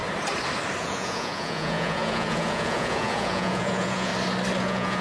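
An engine running with a steady low hum that sets in about two seconds in, over a constant noisy rush.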